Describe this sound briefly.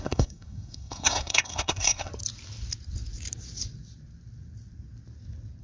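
Small old holed metal coins handled in the fingers.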